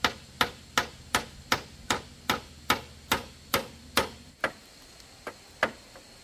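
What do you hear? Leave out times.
Hammer driving nails into wood.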